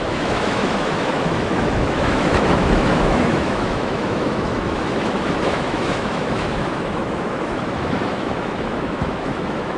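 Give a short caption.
Creek whitewater rushing and churning around a kayak, with occasional paddle splashes and wind on the microphone.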